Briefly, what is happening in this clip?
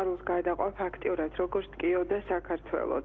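Speech only: a person talking without pause.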